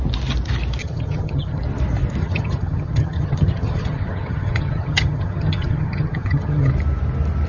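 A feral cat chewing wet food from a plate, with small scattered clicks of teeth and plate, over a low steady rumble.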